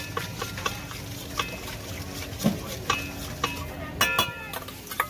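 Metal spoon clinking and scraping against a bowl in irregular strokes as a spicy seafood salad is tossed, with a brief flurry of louder clinks about four seconds in.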